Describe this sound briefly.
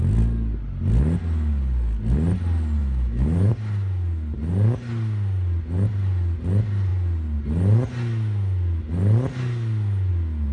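Dacia Logan's 1.8 20-valve engine, stationary and running through a Turboworks exhaust.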